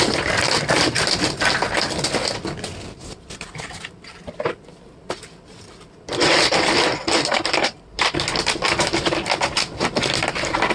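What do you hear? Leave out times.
Small laser-cut wooden jigsaw pieces clicking and clattering against each other and the table as hands sort and spread them, a rapid run of light clicks.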